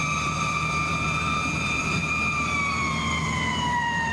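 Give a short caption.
Fire truck siren wailing, its pitch rising and falling in slow sweeps, heard from inside the cab over the hum of the truck's engine.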